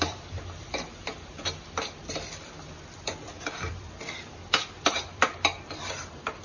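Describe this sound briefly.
A metal spoon stirring and scraping a thick masala paste around a stainless steel pan, with irregular clinks of spoon on steel, while the spice paste sizzles in hot oil as it cooks.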